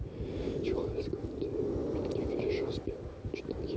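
A man whispering reassurances in French at close range, breathy and soft.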